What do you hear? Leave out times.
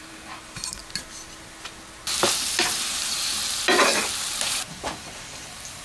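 Kitchen sounds in sequence: a glass jar of fermented cucumbers handled and its lid taken off, with scattered light clicks.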